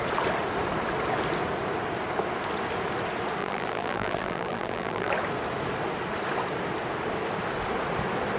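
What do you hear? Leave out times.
Small Black Sea waves breaking and their foamy wash running up over the sand in a steady rush of surf. A few short, sharp clicks cut through it now and then.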